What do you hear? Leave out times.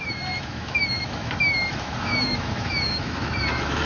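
Road traffic passing: engines of vehicles going by.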